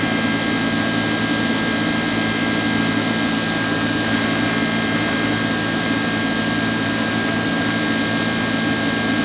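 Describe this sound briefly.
Steady cabin noise of a Boeing 767-300ER airliner in flight shortly after takeoff: the rush of engines and airflow, with a few constant whining tones over it and no change in level.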